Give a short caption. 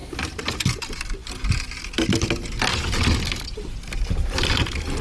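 Irregular knocks and clatter of muskie fishing rods being pulled and shifted among their rod holders, the rods bumping against each other, over a steady low rumble.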